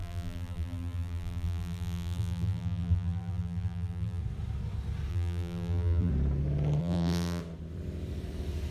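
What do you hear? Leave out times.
Classic cars and motorcycles driving past one after another at low speed, their engines running. The engine pitch rises and falls as each one goes by.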